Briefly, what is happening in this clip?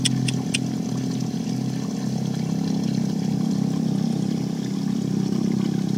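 Steady low motor hum with water running and trickling.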